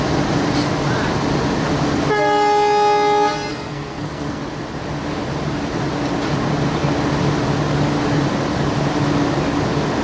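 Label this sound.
train horn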